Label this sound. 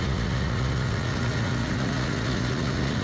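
kart engine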